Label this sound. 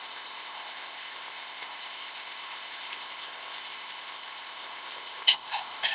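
black swan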